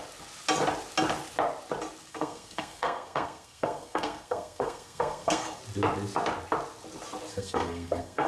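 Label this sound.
stirring pan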